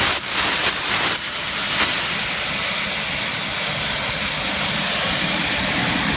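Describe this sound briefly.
Vacuum excavator truck sucking up soil through its large suction pipe.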